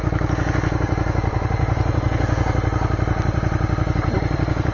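2013 Suzuki Gladius 400's V-twin engine running steadily at an even, unchanging engine speed.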